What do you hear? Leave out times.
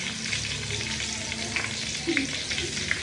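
Breaded pork cutlets deep-frying in hot oil: a steady sizzle full of small popping crackles, the cutlets cooking toward golden brown.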